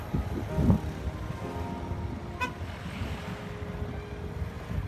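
Motor vehicle running with a steady low rumble and a couple of thumps in the first second, and a brief high horn toot about two and a half seconds in.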